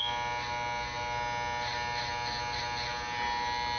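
Electric hair clippers buzzing steadily while cutting a stencilled design into short hair. A brief, sharp high-pitched blip sounds about a quarter second in.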